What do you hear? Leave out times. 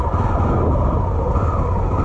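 Motorcycle being ridden: a steady engine rumble under way with heavy wind rush on the camera microphone.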